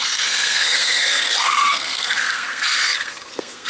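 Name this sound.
RC car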